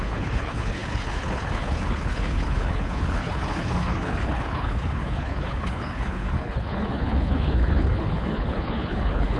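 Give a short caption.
City road traffic passing steadily, a continuous low rumble of engines and tyres.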